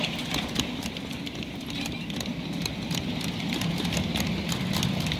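Ride-on miniature railway train rolling along its track: a steady low rumble with a fast run of clicks from the wheels over the rail joints.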